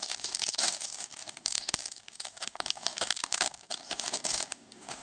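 Foil wrapper of a Topps baseball card pack crinkling and tearing as it is opened by hand. The dense crackle dies down about four and a half seconds in.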